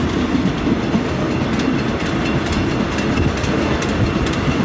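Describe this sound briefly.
Passenger train running along the track, heard from inside the moving carriage.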